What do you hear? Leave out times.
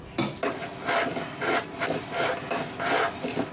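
A wooden-handled spoon stirring cold rice salad in a ceramic bowl.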